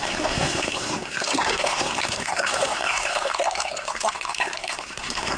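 River water splashing and trickling as a small hooked grayling is pulled in at the surface and taken in hand. The splashing is irregular and thick with small crackles, busiest a second or two in.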